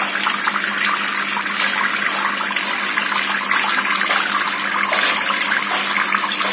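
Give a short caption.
Water from a small homemade tiered tabletop fountain splashing steadily as thin streams pour from the rim of the upper pebble tray into the lower bowl, with water bubbling up out of the pipe on top.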